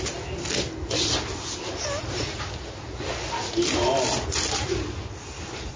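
A kitten's claws and paws scratching and rustling on a woven rope basket as it climbs on it. There is a sharp knock about half a second in and a louder spell of rustling and knocks around three and a half seconds in.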